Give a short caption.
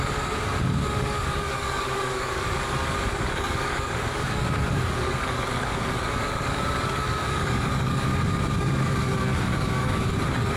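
Small multirotor drone's electric motors and propellers whining steadily, recorded by the drone's own camera, with the pitch wavering slightly as it holds and drifts; an uneven low rumble of wind or prop wash buffets the microphone underneath.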